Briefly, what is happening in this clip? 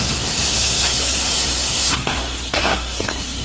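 Gray wolves licking and chewing ice cream from a cup on the ground: scattered small wet clicks, crackles and paw steps.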